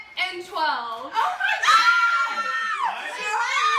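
Excited, high-pitched voices and laughter from several people, a child among them, with one long held high cry about two seconds in.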